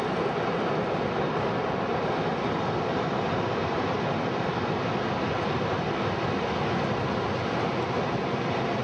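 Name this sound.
city noise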